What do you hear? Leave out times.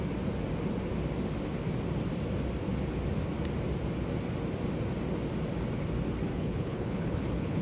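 A steady low rumbling noise.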